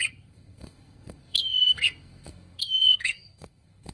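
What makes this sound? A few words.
tailorbird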